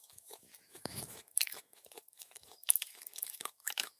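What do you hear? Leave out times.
Crunching and chewing of broken fired-clay pot pieces coated in a white cheese dip.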